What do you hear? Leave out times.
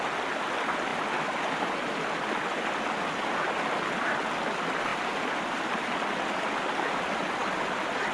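Steady rushing of running water, even and unbroken.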